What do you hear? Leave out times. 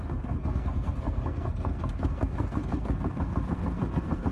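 Field Marshall tractors' single-cylinder two-stroke diesel engines running at low speed, with a steady, rapid beat of single-cylinder firing as the tractors drive slowly by.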